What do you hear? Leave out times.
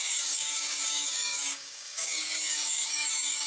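Handheld angle grinder grinding a forged steel dagger blade.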